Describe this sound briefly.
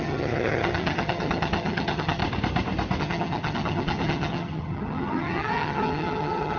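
Drift motorcycle engines revving hard, their pitch swinging up and down again and again as the throttle is worked.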